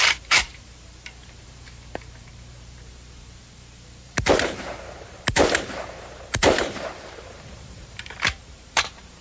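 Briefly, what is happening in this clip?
A semi-automatic AK-47 look-alike rifle firing about a dozen single shots, each a separate pull of the trigger, in irregular groups with pauses between: one round per pull, the mark of semi-automatic fire.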